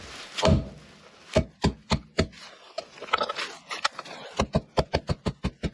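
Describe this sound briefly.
A hammer tapping a metal bearing driver to drive a new front wheel bearing into the hub of a Triumph Daytona 955i wheel.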